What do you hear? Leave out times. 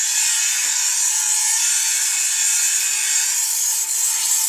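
Steady, loud high-pitched hiss of metalworking in a wrought-iron workshop.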